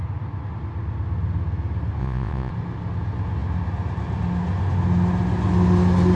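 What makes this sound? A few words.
diesel locomotive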